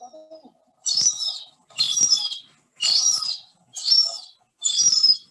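Young gull calling over and over: five high, wavering cries about one a second, starting about half a second in.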